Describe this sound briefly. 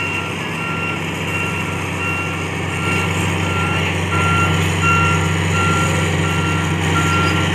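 A dump truck's reversing alarm beeping at an even pace while it backs up, over a low engine rumble.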